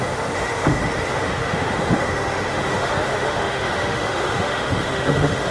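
Busy fishing-harbour ambience: a steady engine drone under a faint high whine, with a few faint scattered knocks and distant voices.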